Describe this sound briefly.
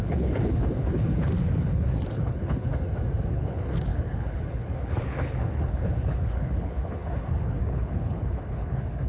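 A train rolling past on the rails.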